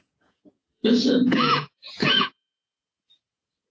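A short burst of laughter from one person, about a second in, followed by a brief "ah".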